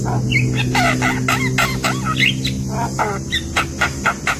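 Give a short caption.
Javan myna (jalak kebo) singing loudly.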